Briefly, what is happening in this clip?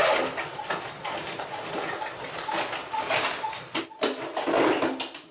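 Rustling and clatter of medical kit and packaging being handled beside CPR on a patient simulator manikin.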